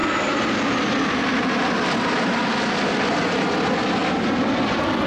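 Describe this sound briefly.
Formation of four F-15 Eagle fighters flying past, the jet noise of their F100 turbofan engines loud and steady, with a whine that slowly falls in pitch as they go by.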